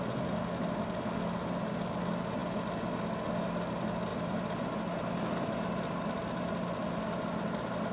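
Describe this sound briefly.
1989 Bridgeport Series 1 vertical milling machine running with a steady motor hum.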